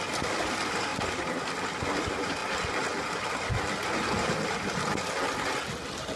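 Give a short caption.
G scale model train running on its track, heard up close from on board: a steady whir of the motor and wheels, with a few sharp clicks.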